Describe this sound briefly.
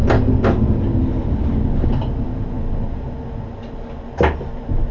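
Electric rack-railway train heard from the driver's cab.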